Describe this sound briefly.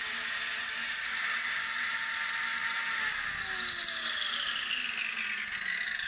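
Max Extra MX4187 corded circular saw with an 18.5 cm blade run without load: the motor comes up to speed almost at once with a steady high whine.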